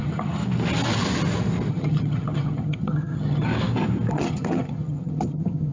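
Handling noise: a soft rustle, then two sharp knocks about a third of a second apart, over a steady low hum.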